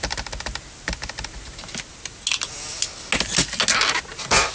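Rapid light tapping of a small dye-ink cube dabbed onto a clear photopolymer stamp, then a few sharper plastic clacks as the ink and the stamp positioner's hinged acrylic lid are handled, the loudest a little past three seconds in.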